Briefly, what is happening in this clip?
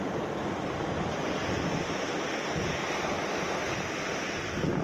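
Small surf breaking and washing up a sandy beach, a continuous rushing noise that swells and eases with the waves, mixed with wind buffeting the microphone in a strong onshore wind.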